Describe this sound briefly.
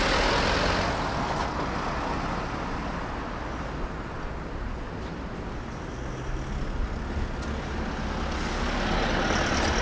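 Road traffic: a steady low engine rumble.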